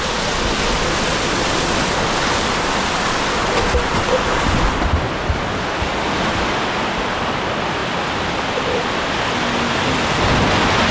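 Mountain creek cascading and rushing over rocks beside a footbridge, a steady loud roar of water, with a few dull knocks around the middle.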